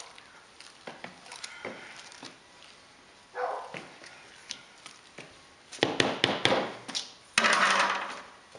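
Mash spoon stirring thick wet grain mash in a plastic cooler mash tun, knocking and scraping against the cooler's walls, with two louder stretches of noise near the end.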